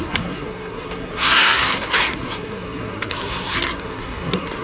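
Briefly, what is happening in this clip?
Freshly roasted coffee beans poured out into a tray.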